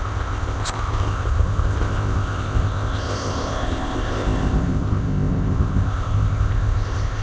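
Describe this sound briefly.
KTM motorcycle engine running at low speed in traffic, a steady low rumble.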